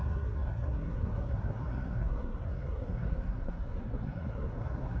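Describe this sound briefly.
Semi truck driving down the highway: steady engine drone and road rumble.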